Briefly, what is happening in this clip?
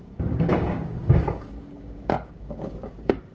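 Cookware sounds as an omelette cooks in a nonstick frying pan: scattered clinks and knocks of the pan, utensils and a glass lid.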